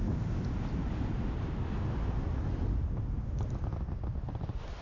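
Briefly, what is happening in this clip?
Wind buffeting the camera microphone during a parachute descent.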